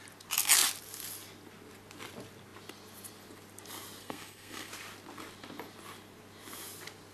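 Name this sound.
eggshell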